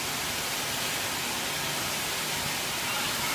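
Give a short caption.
Steady rushing background noise of a large indoor hall.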